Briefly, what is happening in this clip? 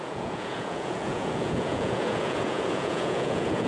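Boeing 777-200LR's twin GE90 turbofans at takeoff thrust: a steady, loud jet roar as it accelerates down the wet runway and lifts off. Past the two-thirds mark, whining fan tones come through and fall slowly in pitch as the jet climbs past overhead.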